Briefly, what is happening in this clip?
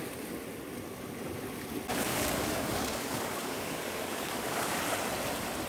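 Steady wash of sea waves, with wind rumbling on the microphone.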